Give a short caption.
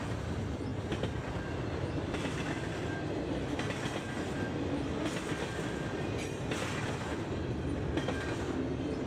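Double-stack intermodal container well cars of a freight train rolling past: a steady, loud rumble of steel wheels on the rails, with scattered clacks and a thin squeal that comes and goes.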